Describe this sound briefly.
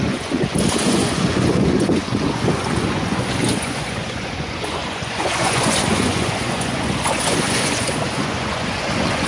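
Wind buffeting the microphone over shallow surf washing across wet sand.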